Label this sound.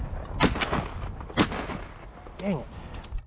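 shotgun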